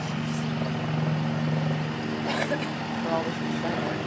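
Steady low hum of idling engines from armored police vehicles and trucks.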